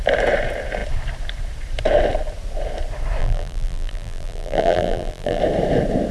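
Muffled sound recorded underwater: a steady low rumble of water on the camera, with five short whooshing rushes.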